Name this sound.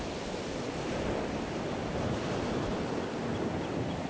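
wind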